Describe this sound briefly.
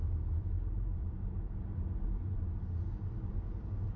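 Car running, recorded inside the cabin: a steady low hum while it stands.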